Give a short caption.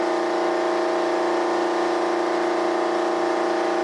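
Benchtop combination disc and belt sander running steadily, a constant motor hum that holds one pitch.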